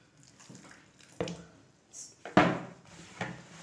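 Hands working flour and milk into dough in a plastic bowl: soft wet mixing with a few sudden knocks and clicks, the loudest about two and a half seconds in.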